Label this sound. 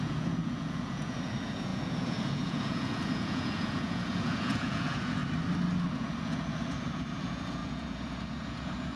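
diesel locomotive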